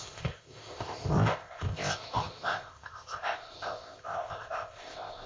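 Boston terrier breathing hard and chewing a slimy toy: irregular short bursts of panting and wet mouthing, the loudest about a second in.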